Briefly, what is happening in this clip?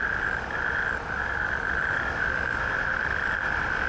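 Natterjack toads calling: one steady, unbroken call held through the whole stretch.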